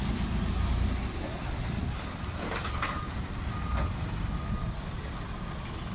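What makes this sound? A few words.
bus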